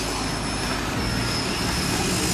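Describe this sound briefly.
Scale RC CAT 308CR excavator running and tracking forward: a steady engine-like rumble with a faint high whine over it.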